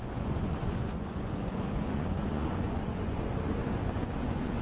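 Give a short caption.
Race car engine running hard under racing load, heard from a camera mounted on the car, its pitch slowly climbing and dropping again several times as the car accelerates and lifts around the oval. Wind rushes over the microphone throughout.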